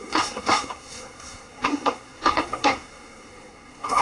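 Spatula scraping and knocking against a non-stick frying pan while stirring scrambled egg, in irregular sharp strokes: two near the start, a quick cluster around the middle and one more near the end.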